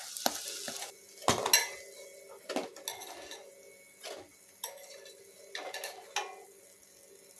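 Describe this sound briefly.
Drop scone batter sizzling and crackling in hot oil in a frying pan.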